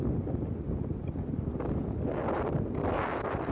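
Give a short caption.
Wind rushing over the microphone at an open window of a moving car.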